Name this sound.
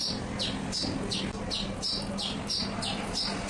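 bird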